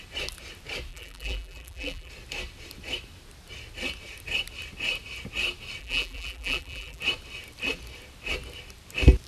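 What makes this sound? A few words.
hand saw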